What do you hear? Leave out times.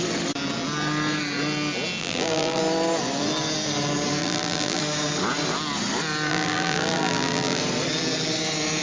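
Small two-stroke youth motocross bike engines revving, several at once, their pitch rising and falling again and again as the riders open and close the throttle and shift.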